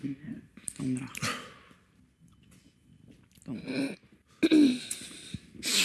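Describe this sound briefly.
A man crying quietly: about five sharp sniffs and heavy breaths, with short low sounds of voice between them.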